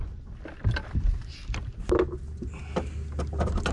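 Steady low wind rumble on the microphone, with a few scattered knocks and clicks from people moving about on a bass boat's deck.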